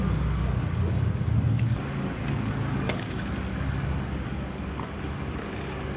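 A box cutter's blade scraping and slicing through packing tape and cardboard, with the box being rubbed and handled and a few sharp clicks along the way. A steady low rumble runs underneath.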